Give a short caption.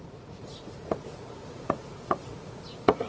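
Knife work trimming a raw lamb foreleg: about seven short, sharp taps and knocks, scattered and uneven.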